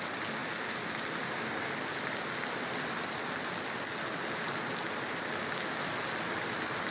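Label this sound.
rain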